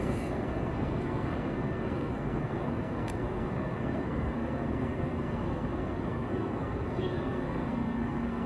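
Steady low rumble of city background noise. A faint, even hum joins a little under halfway through, and a brief loud burst of noise comes near the end.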